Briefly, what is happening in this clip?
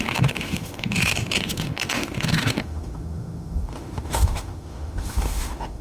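Hands handling a plastic RC model truck and folding small printed cardboard cargo boxes. Scattered clicks and scrapes mix with the crinkling and creasing of thin card.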